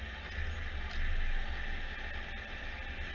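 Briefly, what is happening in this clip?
Jarcrac Dual small tracked forwarder's engine running steadily while its Nisula/FTG P30 crane loader works the hydraulics, lifting a pulpwood log onto the load.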